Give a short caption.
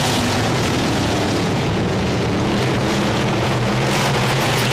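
Several dirt-track stock cars racing, their engines running hard together in a loud, continuous drone that shifts slightly in pitch.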